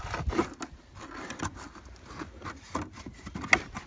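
Handling noise: a camera rubbing and scraping against clothing in irregular rustles, with a sharper scrape just before the end.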